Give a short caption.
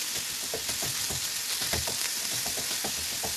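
Minced meat and chopped onions sizzling in a non-stick frying pan while a spatula breaks up and stirs the meat, its strokes giving irregular soft knocks and scrapes against the pan. The sizzle slowly grows louder as the pan heats through the meat.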